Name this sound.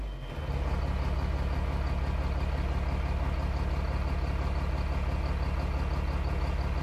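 engine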